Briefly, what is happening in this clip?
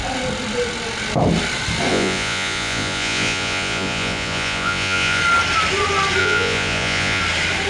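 Battery-powered TrackMaster toy train engines running on plastic track, a steady whirring rattle.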